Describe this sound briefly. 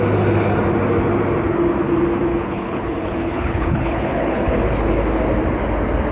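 Street traffic noise.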